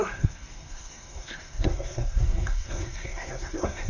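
A man's short wordless exclamation, rising in pitch, at the start, then faint scattered voices over a low rumble.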